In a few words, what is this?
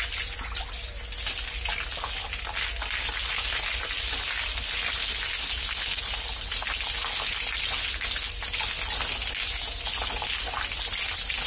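water splashing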